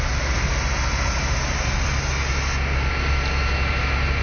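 Steady low rumble of a vehicle engine running, with no let-up.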